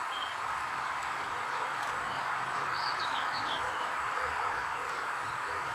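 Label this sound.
bird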